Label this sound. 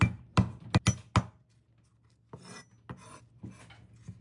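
cleaver chopping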